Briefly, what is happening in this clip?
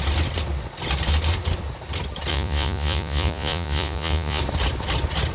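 Oldsmobile 403 V8 idling through a four-barrel carburettor.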